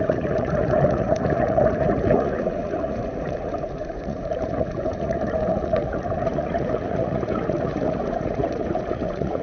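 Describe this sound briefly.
Underwater sound through a camera housing: a scuba diver's regulator breathing.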